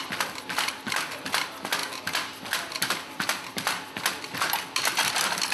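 Boston Dynamics BigDog quadruped robot with its manipulator arm, stepping about on a concrete floor: a fast, irregular clatter of sharp clicks and knocks, several a second, from its feet and actuators, over a faint steady hum.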